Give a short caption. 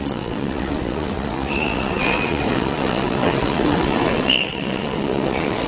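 New York City subway R46 train pulling into the station.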